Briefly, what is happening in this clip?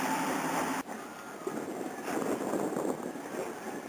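Boat engine running steadily under way, a constant drone with an even hum.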